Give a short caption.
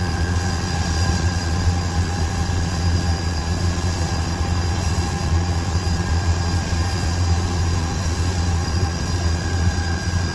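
Blackburn Buccaneer's twin Rolls-Royce Spey turbofan engines running, a steady whine of several tones over a low rumble.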